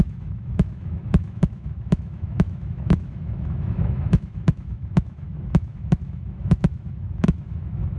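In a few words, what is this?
fireworks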